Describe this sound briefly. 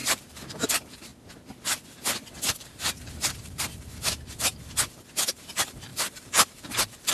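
Wax-paper baseball card pack wrappers being torn open and crinkled.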